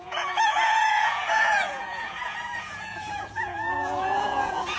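Several chickens calling over one another: roosters crowing in long wavering calls and hens clucking.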